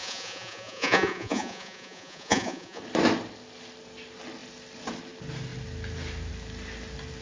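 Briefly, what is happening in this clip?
Chopped carrots and beans sizzling in oil in an aluminium kadai.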